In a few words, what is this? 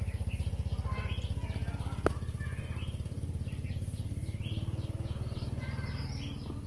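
motorbike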